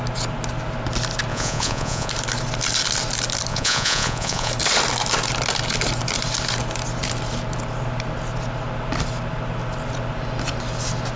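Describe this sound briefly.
Hands flipping and shuffling through Panini Pinnacle hockey trading cards.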